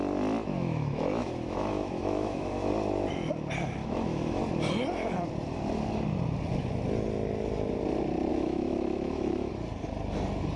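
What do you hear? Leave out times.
Dirt bike engine revving hard and easing off over and over as it is ridden, its pitch repeatedly climbing and dropping with throttle and gear changes, with a few short knocks.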